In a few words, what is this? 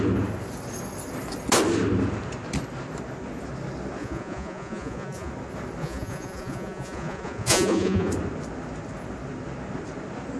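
rifle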